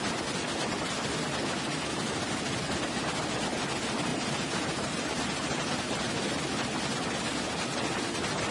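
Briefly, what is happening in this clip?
Waterfall and small cascades rushing over rocks: a steady, unbroken hiss of falling water.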